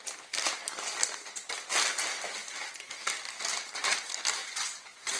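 Plastic packaging bag crinkling and crackling unevenly as it is handled and opened.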